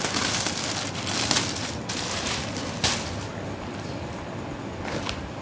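Clear plastic packaging crinkling and rustling as hands pull an embroidered garment out of its bag, dense and busy for about three seconds, then quieter.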